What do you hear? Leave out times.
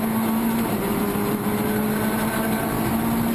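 Rally car engine heard from inside the cockpit, running hard at steady high revs.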